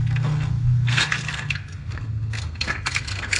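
Small hydraulic trolley jack being pushed along a plywood board under a car: a run of light clicks, clinks and scrapes from its metal body, handle and small wheels, over a steady low hum.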